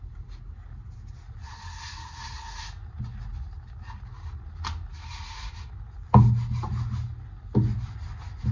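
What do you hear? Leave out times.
Wooden rolling pin (belan) rolling out roti dough on a wooden board, with rhythmic back-and-forth rubbing strokes.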